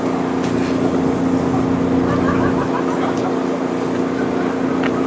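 An engine idling steadily with a constant low hum; faint voices in the background.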